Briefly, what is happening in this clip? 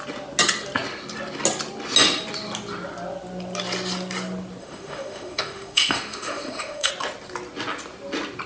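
Metal spoon and fork clinking and scraping on a ceramic plate while eating, in scattered irregular clicks.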